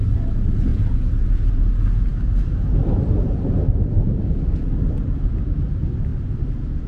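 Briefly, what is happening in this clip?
City street traffic: motor vehicles running close by, heard as a steady low rumble with a low engine hum.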